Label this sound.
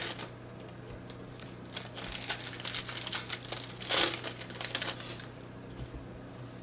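foil wrapper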